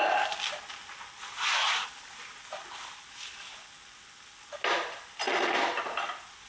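Kitchen handling noises: a few short clatters and scrapes of a plate and utensil as fried crumpets are lifted from the pan onto a paper-towel-lined plate, over a faint sizzle from the frying pan.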